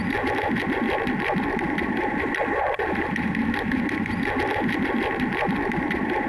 Montreal: Lachine Canal: Charlevoix bridge - Lachine Canal: Charlevoix bridge
Constructed from ambience recorded on the Charlevoix bridge over the canal east of the Atwater market. Car tires against the textured metal surface of the bridge produce this distinctive thrum, which are looped to enhance the existing rhythms of traffic. It was a cold dry day, with ice underfoot on the empty cycle path up to the bridge.